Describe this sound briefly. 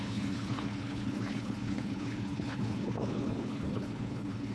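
Chevy 400 small-block V8 idling steadily through a true dual 3-inch exhaust with Magnaflow stainless mufflers, a low, even burble.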